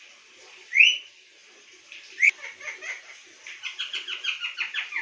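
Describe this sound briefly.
Pet parakeet calling.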